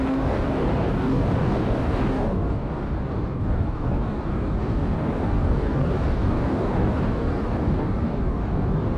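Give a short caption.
Seagull 40 RC model airplane's motor and propeller heard from a camera mounted on the plane, under heavy wind rush.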